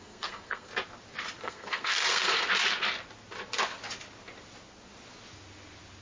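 Thin blue multilayer plastic film (INZEA FBH) crinkling as it is handled and held up. There are a few light rustles and taps, and a louder rustle of the sheet between about two and three seconds in.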